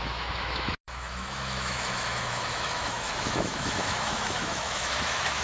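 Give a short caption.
2001 Sterling LT8500 dump truck's Caterpillar 3126 inline-six turbo diesel running as the truck drives slowly by. The engine note rises and falls with a whine that glides in pitch.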